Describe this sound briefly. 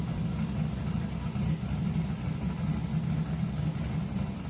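Turbocharged 408 cubic-inch V8 in a Fox-body Ford Mustang making a pull on a Dynojet chassis dyno, run with no boost and no timing advance.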